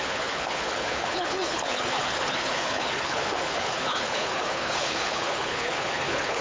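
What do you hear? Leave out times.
Busy street ambience at a big city station: a steady wash of traffic and crowd noise.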